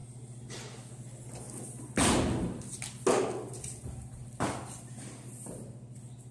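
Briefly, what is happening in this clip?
People moving about a wooden stage among cardboard boxes.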